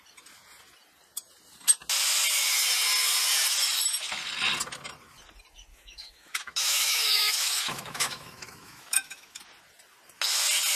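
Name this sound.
angle grinder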